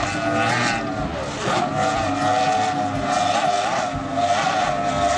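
Offshore racing powerboat's outboard engines running at high speed, a loud steady engine note that wavers slightly in pitch.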